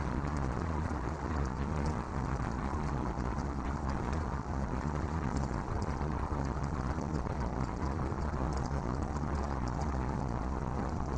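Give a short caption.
Steady wind rushing over the microphone of a camera mounted on a 2006 Mini Cooper S driving at road speed, with tyre and road noise underneath.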